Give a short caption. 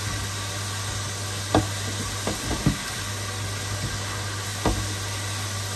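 Oil sizzling steadily as small cottage-cheese doughnut balls deep-fry in a pot, over a steady low hum. A few sharp knocks come at irregular moments as a utensil turns the balls against the pot.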